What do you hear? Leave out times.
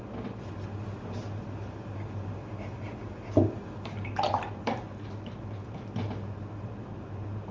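Watercolour brush being handled between strokes: a couple of soft knocks.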